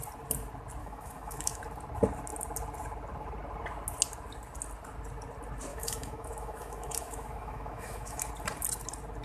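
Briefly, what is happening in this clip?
Soft, wet eating sounds: chewing and small mouth clicks, with a few sharper clicks of a metal fork against the cardboard food tray.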